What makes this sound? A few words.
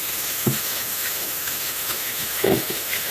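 running water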